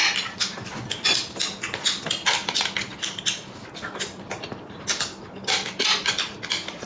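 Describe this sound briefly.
A man eating boiled dumplings.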